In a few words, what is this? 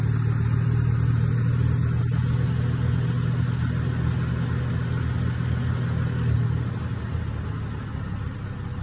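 car engine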